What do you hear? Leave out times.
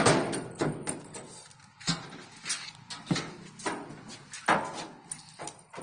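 Irregular knocks, clanks and rattles from a metal-and-plastic playground climbing frame as a child clambers through it.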